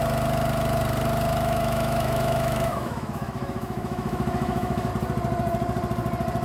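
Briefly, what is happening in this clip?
Motorboat engine running steadily.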